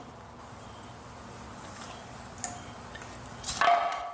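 A new pool-pump shaft seal seat being pressed down into a Pentair WhisperFlo's plastic seal plate: a few light clicks, then a louder, ringing plastic clack near the end.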